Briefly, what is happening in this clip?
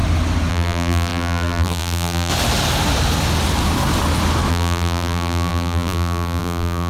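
Street traffic: a heavy vehicle's low engine rumble.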